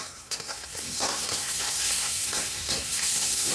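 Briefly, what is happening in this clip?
Chicken tikka pieces and onions sizzling in a hot wok while a metal ladle stirs them, scraping and clanking against the pan.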